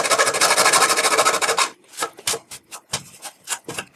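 A hand file rasping against the edge of a rectangular cutout in a metal chassis panel, squaring off the corners, in quick back-and-forth strokes that stop about two seconds in. A few light scrapes and clicks follow.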